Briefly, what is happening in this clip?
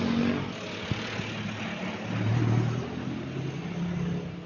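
Road traffic passing close by: cars, a box truck and a jeepney driving past, their engines growing louder as each one nears and fading as it goes, several times over.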